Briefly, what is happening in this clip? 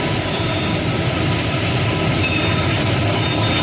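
New Shepard's BE-3PM rocket engine running during powered ascent: a steady, noisy rumble.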